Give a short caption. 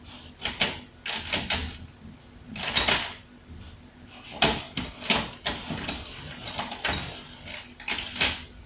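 Coloured pencils and pens clicking and rattling against each other as a hand rummages through a fabric pencil case: an irregular string of short clicks and rustles.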